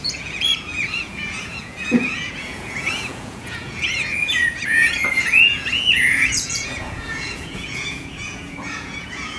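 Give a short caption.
Eurasian blackbird singing: four phrases of low, fluting warbles, each running into a higher, squeaky twitter.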